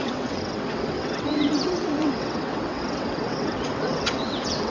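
Outdoor ambience of insects trilling in short repeated buzzes, with occasional short downward bird chirps. A single sharp click or knock comes a little past four seconds in.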